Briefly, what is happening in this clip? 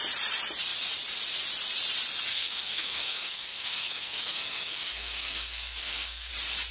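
Airbrush spraying paint.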